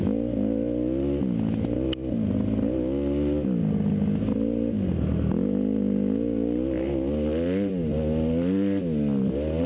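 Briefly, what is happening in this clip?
Honda CRF450R's single-cylinder four-stroke engine revving up and backing off over and over as the rider works the throttle through a trail ride.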